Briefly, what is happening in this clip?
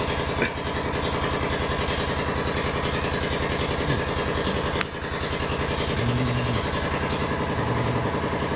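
An engine running steadily with a rapid, even pulse.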